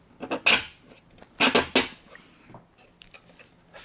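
Knocks and clattering scrapes of a blue square connector block being fitted and locked down into a workbench's dog holes with a bench-dog knob. They come in two short bursts, about half a second in and again around one and a half seconds in.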